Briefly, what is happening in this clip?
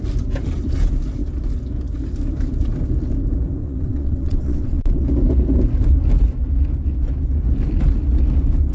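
Vehicle driving on a rutted dirt road, heard from inside the cab: a steady low rumble of engine and tyres, with occasional light knocks and rattles.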